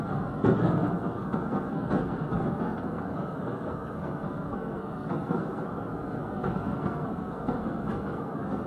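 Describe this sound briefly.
R32 subway train running at speed across a steel bridge, heard from the open front window of the lead car: a steady rumble of steel wheels on rail, with occasional sharp knocks.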